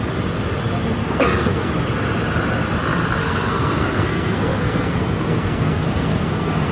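Street traffic: a steady low rumble of passing vehicles' engines and tyres. A single sharp click about a second in.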